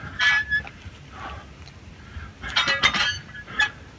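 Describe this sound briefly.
A man's hard, forceful breathing during barbell thrusters.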